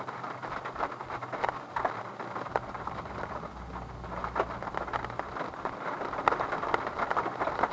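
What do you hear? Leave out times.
Rain falling on a car's windshield and body, heard from inside the cabin.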